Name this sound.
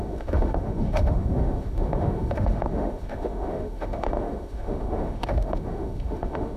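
footsteps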